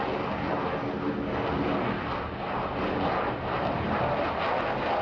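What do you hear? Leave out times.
Twin jet engines of a MiG-29 fighter, two Klimov RD-33 turbofans, running continuously as the jet manoeuvres overhead. It is a loud, steady jet noise whose tone sweeps slowly up and down as the aircraft moves.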